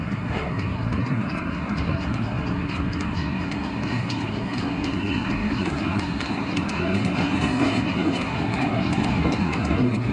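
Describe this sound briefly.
Diesel locomotives leading a freight train run past with a steady engine rumble and rail noise.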